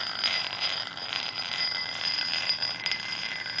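Metal ball rolling around the inside of a small glass bowl, a continuous high ringing rattle against the glass. The ball is coasting down with the coil's power off.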